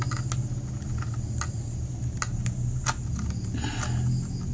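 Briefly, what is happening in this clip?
Scattered light clicks and taps from a green plant stalk being worked in a plastic cup of soft food mash.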